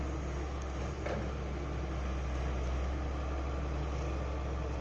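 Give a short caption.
Wheeled hydraulic excavator's diesel engine running steadily at working speed as the boom and bucket move.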